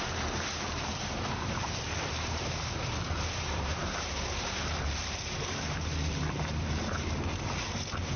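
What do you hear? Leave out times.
Cattle chewing and tearing elephant grass at a trough, a dense, continuous crunching and rustling, over a steady low rumble.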